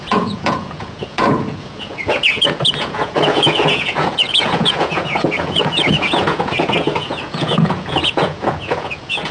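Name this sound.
chicks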